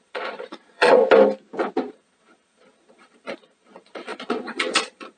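Clicks and knocks of hands working on the metal case of a Sony SL-C9 Betamax video recorder, taking out the screws that hold its top cover. A louder clatter comes about a second in, and a quick run of small clicks comes near the end.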